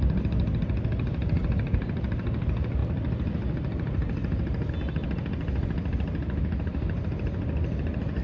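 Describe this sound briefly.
Steady low engine rumble of a motor running at a constant speed.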